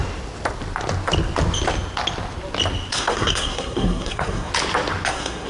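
Celluloid table tennis ball in a fast rally, struck back and forth off rackets and bouncing on the table. It makes a quick, irregular run of sharp clicks, several a second, each with a brief ringing ping.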